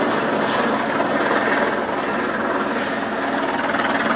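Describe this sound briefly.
A helicopter flying at a distance: a steady, even drone that holds at one level.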